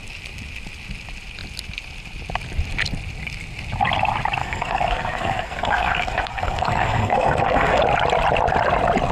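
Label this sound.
speargun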